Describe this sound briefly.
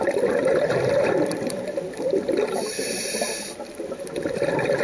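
Scuba diver breathing through a regulator, heard underwater.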